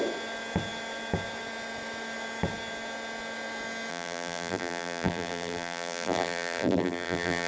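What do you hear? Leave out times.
Steady hum of an electric heat gun running, with several sharp knocks and louder handling rubs as a metal rod and hands work the plastic bumper.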